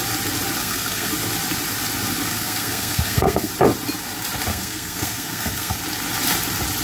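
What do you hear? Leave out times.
Minced beef and mixed vegetables sizzling steadily as they fry in a pan, with a few sharp knocks.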